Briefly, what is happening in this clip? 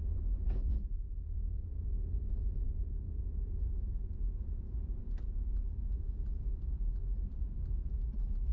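Car engine and road noise heard from inside the car as it slows to a stop and idles at an intersection, with a turn signal ticking steadily through most of the wait.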